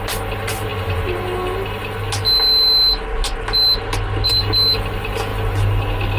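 Bajaj Majesty ICX7 induction cooktop's control panel beeping as its buttons are pressed: one longer beep, then three short beeps, with a few light clicks, over a steady low hum.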